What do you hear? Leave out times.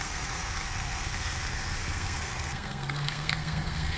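Seasoned beef short rib sizzling on a small charcoal grill: a steady hiss over a low wind rumble.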